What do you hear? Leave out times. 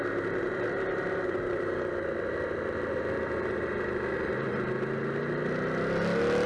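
Yamaha YZF-R1M's crossplane inline-four engine heard from on board at track speed: the engine note drops off.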